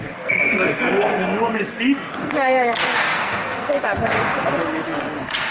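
Ball hockey faceoff in a gymnasium: men's voices echo through the hall, then a sharp clatter of sticks and ball on the hard floor about halfway through, ringing in the room, as play gets under way.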